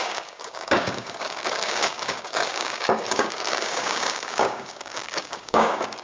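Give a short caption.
Clear plastic bag crinkling and rustling as a coiled air hose is pulled out of it.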